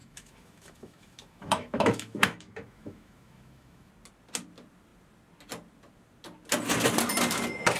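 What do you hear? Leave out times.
NCR Class 6000 mechanical cash register being operated: scattered key clicks.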